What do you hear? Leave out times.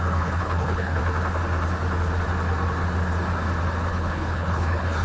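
Heavy machinery engine running steadily: a loud, even, low drone that does not change.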